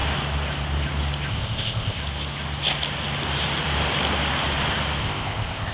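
Steady high-pitched chorus of insects over the even rush of a stream, with one short click about two and a half seconds in.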